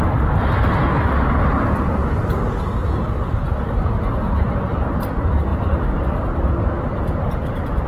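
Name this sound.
ambient noise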